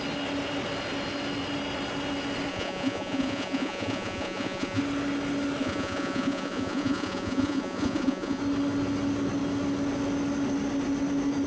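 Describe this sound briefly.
Boeing 747-400 freighter's four jet engines running at taxi power as it rolls past close by: a steady whine over a low hum.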